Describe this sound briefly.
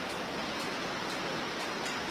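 Steady rushing noise of a fast mountain river.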